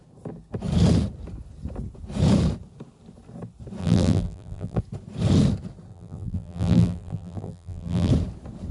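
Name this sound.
sewer camera push rod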